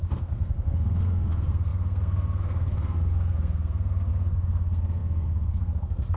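A tuk-tuk's small engine running at low speed, heard from inside the open cabin as a steady, low, rapidly pulsing chug, with a couple of light knocks near the end.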